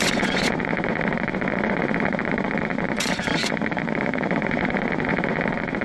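Needle-EMG loudspeaker playing the motor unit potentials of a contracting triceps brachii as a rapid, steady crackle of clicks. The unit firing rate is rising and new motor units are being recruited as the voluntary contraction increases. Brief bursts of hiss break in about every three seconds.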